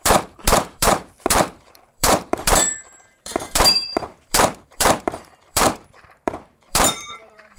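Glock 19 9mm pistol fired in a rapid string of about fifteen shots at uneven spacing, several hits followed by the ring of steel target plates.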